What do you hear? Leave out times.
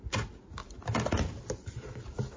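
Cardboard box being opened and rummaged through by hand: irregular clicks, knocks and rustles of cardboard flaps and packaged items being moved.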